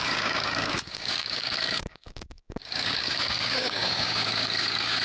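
Mercury outboard motor running at idle under a steady rush of water and wind noise, with a few sharp knocks. The sound drops out briefly about two seconds in.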